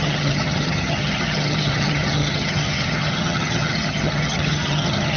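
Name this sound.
aircraft engine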